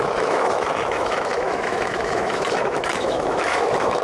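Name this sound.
skateboard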